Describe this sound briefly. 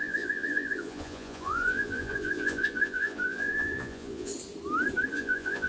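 Racing pigeons in a loft cooing steadily.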